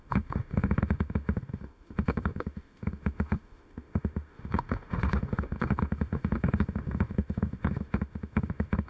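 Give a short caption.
Raleigh Mustang Elite mountain bike rattling and knocking over a rough, rutted dirt path: a rapid, irregular run of jolts.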